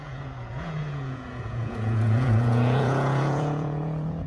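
Historic rally car accelerating hard up the road and passing close by, its engine note climbing and loudest about two and a half seconds in, then easing a little as it goes away.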